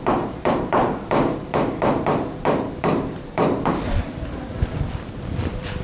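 A pen writing on an interactive board: a quick run of sharp taps and short scrapes, about four a second, that stops about three and a half seconds in, leaving only a few faint knocks.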